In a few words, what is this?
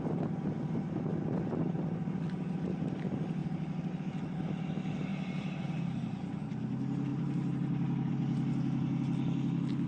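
boat engine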